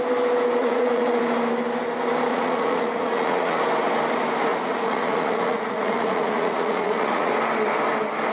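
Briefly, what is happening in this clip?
Karosa B941 articulated city bus running, heard from inside the bus.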